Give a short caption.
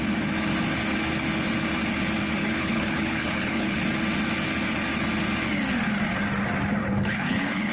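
Electric food processor blending frozen strawberries, blackberries and milk into a smoothie.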